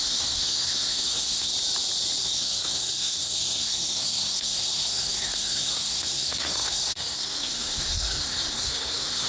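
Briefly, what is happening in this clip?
Steady, loud chorus of insects, a dense high buzzing with a pulsing shimmer at the top.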